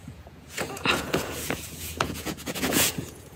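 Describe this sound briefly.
Pencil writing on paper.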